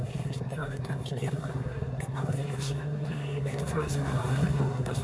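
Steady low hum of a moving public transport vehicle heard from inside the passenger cabin, with indistinct voices murmuring over it.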